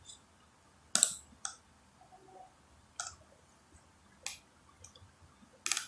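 A handful of faint, sharp computer mouse clicks, spaced unevenly over a few seconds against near silence. The first, a little over half a second in, is the loudest.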